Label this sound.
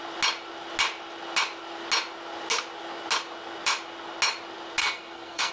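hammer on anvil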